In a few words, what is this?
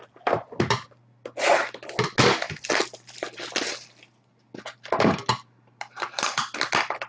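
card box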